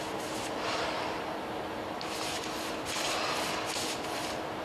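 Paintbrush swishing in repeated strokes as it spreads aircraft paint stripper over a painted car hood, with a few small clicks and a faint steady hum underneath.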